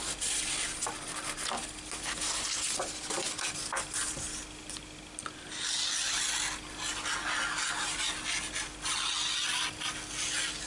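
Paper handling: cardstock being pressed, rubbed and shifted on a craft mat, with small taps and clicks. A liquid glue bottle's tip is drawn along the paper, and there are two louder, hissy scraping stretches about five and a half and eight and a half seconds in.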